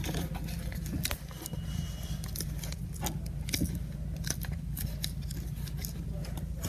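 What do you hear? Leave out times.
Scattered light clicks and taps of a clear plastic mold and fingers on a wooden tabletop as blue modelling clay is pressed into the mold and lifted out, over a steady low hum.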